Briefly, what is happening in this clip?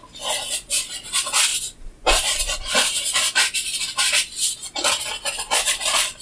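Fan brush loaded with oil paint dabbing and scrubbing cloud shapes onto a wet canvas.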